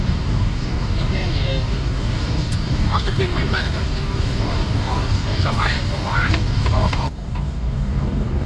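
Steady low rumble of road traffic, with car and motorbike engines passing close by, under people talking on and off.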